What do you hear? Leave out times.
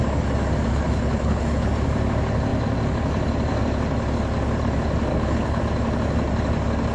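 Caterpillar C13 ACERT diesel engine of a 2009 NABI 40-foot transit bus, heard from the rear seats inside the bus, running at a steady pitch.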